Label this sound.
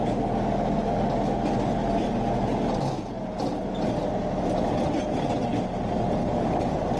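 tractor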